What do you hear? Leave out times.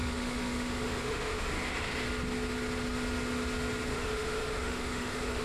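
Seibu 2000 series electric train with field-chopper control, heard from inside the car at running speed: a steady traction motor whine over wheel and rail noise, its pitch creeping slightly upward.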